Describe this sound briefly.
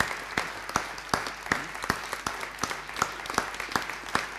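Audience applause.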